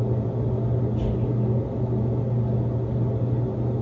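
A steady low background hum, with a faint short soft sound about a second in.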